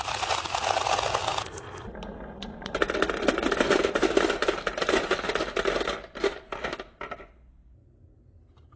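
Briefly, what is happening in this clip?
Glass marbles clinking together.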